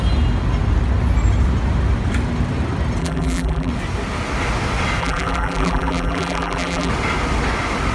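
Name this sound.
fire engine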